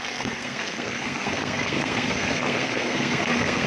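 Heavy rain pouring onto a flooded brick-paved lane and standing water, a steady hiss that grows slightly louder, with a brief click about half a second in.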